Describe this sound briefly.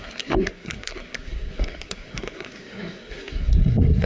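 A knife and hands working on a wooden stingless-bee hive: many clicks and crackles as the sticky propolis seal between the honey super and the box below is cut and pried apart, with duller wooden knocks and handling thumps as the box is worked loose and lifted off.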